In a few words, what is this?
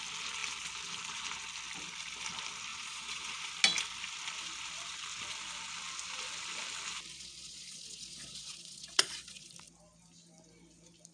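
frying pan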